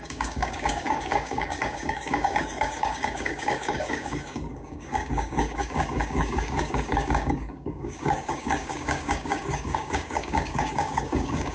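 A utensil beating melted chocolate and egg in a stainless steel bowl: fast, rhythmic scraping strokes against the metal, several a second, with two short breaks about four and a half and seven and a half seconds in.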